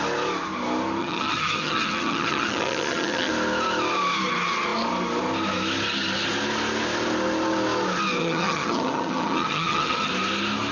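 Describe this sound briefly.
A car doing donuts: its engine is held at high revs, rising and falling, while the rear tyres squeal without a break as they spin and slide.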